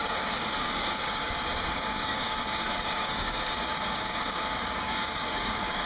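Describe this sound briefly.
Steam hissing steadily from a standing Italian FS steam locomotive.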